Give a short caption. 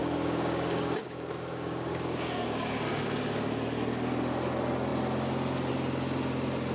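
Ride-on lawn tractor engine running steadily while towing a lawn sweeper.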